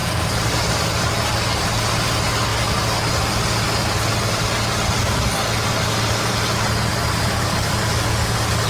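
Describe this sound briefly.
International Harvester 3788 2+2 tractor's diesel engine running steadily under load while pulling a planter across a field.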